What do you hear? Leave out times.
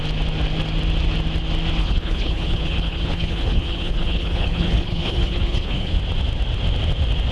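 Cummins turbo-diesel inline-six pulling hard under full acceleration, heard from inside the truck's cab.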